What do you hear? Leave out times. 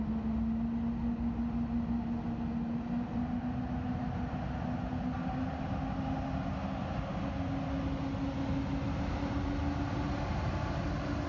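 A train at a station: a steady low rumble.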